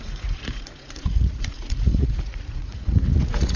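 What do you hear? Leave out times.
Knobby tyres rumbling over a dirt trail, with the Dartmoor Primal 29er hardtail mountain bike rattling and knocking over bumps and wind buffeting the microphone.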